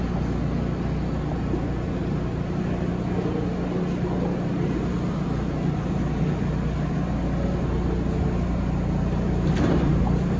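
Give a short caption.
New York City subway train in the station, giving a steady low hum and rumble.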